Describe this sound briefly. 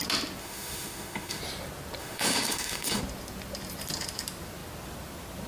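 Vinyl electrical tape being pulled off its roll and wrapped around a light switch's screw terminals.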